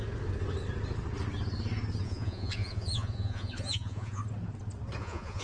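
A motor vehicle engine idling steadily. From about halfway through, several short high-pitched squeals sound over it.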